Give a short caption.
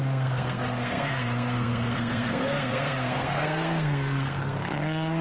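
Historic rally car engines revving hard on a gravel stage, pitch climbing and dropping again and again through gear changes, with gravel scraping under the tyres.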